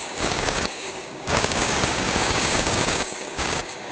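Multiplaz plasma welding torch's arc hissing and crackling as it fuses filler rod into a steel exhaust pipe, louder for a couple of seconds in the middle.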